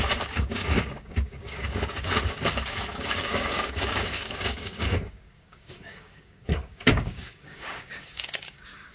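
Rustling and clicking of small items being handled for about five seconds, then much quieter, with two sharp knocks a little past the middle.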